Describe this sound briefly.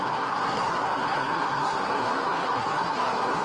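Steady diesel engine sound from a model diesel locomotive running on an OO gauge layout, hauling a train of tank wagons.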